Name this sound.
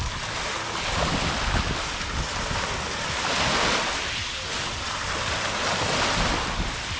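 ocean waves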